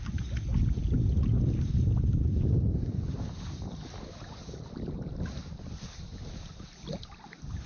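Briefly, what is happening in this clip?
Wind buffeting the microphone by open water.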